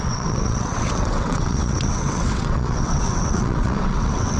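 A brown tabby-and-white cat purring steadily while being stroked on the head and cheek, a low continuous rumble.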